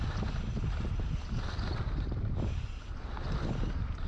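Heavy wind rumble on the camera microphone from riding a mountain bike fast down dirt singletrack, with frequent small clicks and rattles from the bike and tyres over the rough trail.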